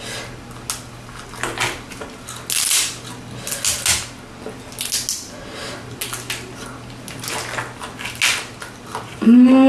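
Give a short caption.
Boiled crawfish being peeled by hand: shells cracking and snapping in sharp, irregular clicks.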